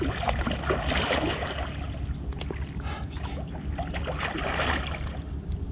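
Water splashing and sloshing at the river's edge in irregular spatters, strongest about a second in and again near five seconds, over a steady low rumble.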